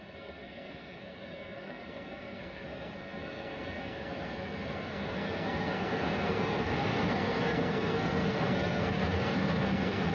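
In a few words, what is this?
passenger train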